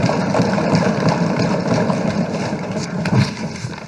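A hall full of legislators thumping their desks and clapping in a dense, loud rattle that dies down near the end.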